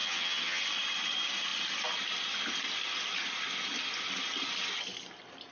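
Tap water running into a stainless-steel kitchen sink as hands are rinsed under the stream, a steady rush that dies away about a second before the end.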